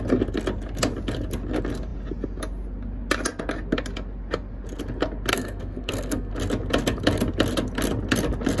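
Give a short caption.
Socket ratchet clicking as a nut on the seat's mounting bolt is turned, with a wrench holding the bolt. A few separate metal clicks come first.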